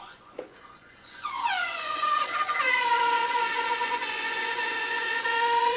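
Two-post vehicle lift being lowered, its hydraulic release valve letting the pressure off the rams: a click about half a second in, then a whine that starts high, drops in pitch and holds steady.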